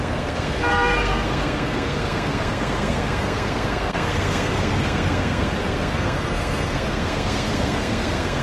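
Steady road traffic noise from cars at a terminal curb, with one short car-horn toot about half a second in. The sound gets louder just before the end.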